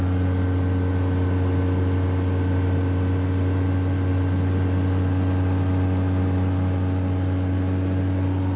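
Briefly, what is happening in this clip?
Valday light aircraft's engine and propeller droning steadily in flight, heard from inside the cockpit.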